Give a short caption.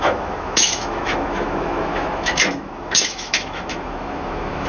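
Loose pieces of old car-body sheet metal being pulled free and handled, clanking and scraping against the shell.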